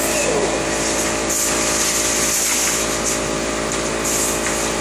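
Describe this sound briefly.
Compressed-air spray gun hissing as it sprays a clear finish coat onto kitchen cabinets.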